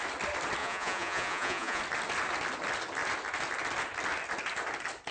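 Audience applauding, a dense spread of many hands clapping that dies away at the end.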